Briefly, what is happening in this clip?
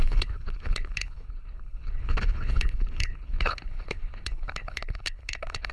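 Mountain bike rattling down a rough grassy track, with rapid irregular clicks and knocks from the bike jolting over bumps and tyres running through grass. A low rumble of wind on the microphone runs underneath.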